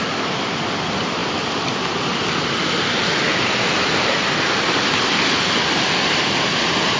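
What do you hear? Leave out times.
Rushing mountain stream pouring over rocks.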